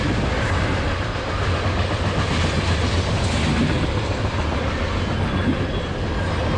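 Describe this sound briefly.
Cars of a long CN freight train (autoracks, tank cars and covered hoppers) rolling steadily past, a continuous rumble and clatter of steel wheels on the rails.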